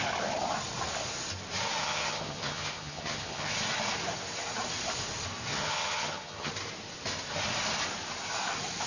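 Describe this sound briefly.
Automated salmon-processing machine running: pneumatic arms hiss and clack in a repeating cycle.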